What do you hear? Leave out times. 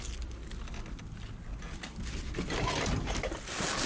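Rummaging through trash in a dumpster: plastic and packaging rustling, with light knocks and clicks as items are moved, over a steady low rumble.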